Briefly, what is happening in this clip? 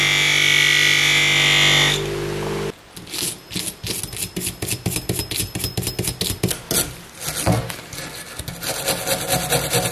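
A bench grinder runs steadily with a high whine while a small metal part is held to its wheel.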